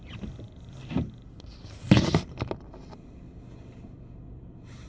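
Low steady hum of a car's idling engine heard from inside the cabin, with a few knocks and a loud rustle about two seconds in as a camera is handled and turned to face the windscreen.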